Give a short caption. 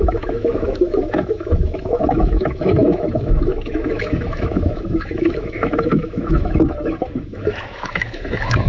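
Water splashing and sloshing, broken up by scattered knocks.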